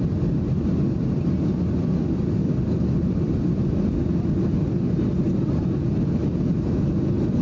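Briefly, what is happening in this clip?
Steady low roar inside the cabin of a Boeing 737-800 climbing after takeoff: the CFM56-7B turbofans and the rush of air past the fuselage, unchanging throughout.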